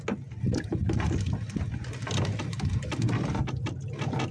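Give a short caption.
Water splashing and dripping as a wet fishing net is hauled by hand into a small boat, with irregular knocks.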